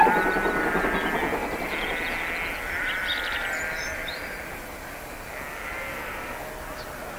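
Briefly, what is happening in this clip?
Steam locomotive hauling coaches, its exhaust beats and train running fading as it draws away. Birds sing as it fades.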